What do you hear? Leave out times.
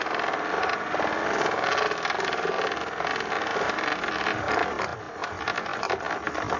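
Many small marbles and plastic balls clattering and rattling down a wooden ramp drilled with holes, a dense continuous rattle of little knocks.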